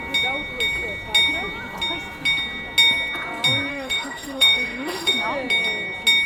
Recording of an Astronomical Clock in Prague on Sunday (with obvious crowds around).
Recorded with Soundman OKM + Zoom H2n
Praha, Česko, January 2017